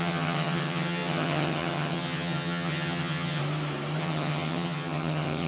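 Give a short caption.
Diesel pulling tractor's engine running flat out under load as it drags a weight-transfer sled, one steady high drone that slowly fades as the tractor moves down the track.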